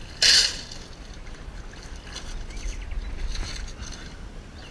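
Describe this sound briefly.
A shovel working gravel in a shallow creek bed.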